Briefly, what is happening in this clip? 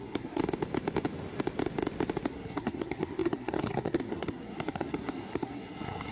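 Fireworks barrage.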